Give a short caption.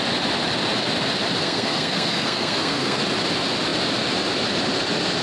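Stream water rushing over a rock ledge at the top of a waterfall: a steady, even rush.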